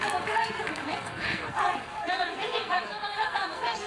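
Speech: a woman talking, with chatter around her.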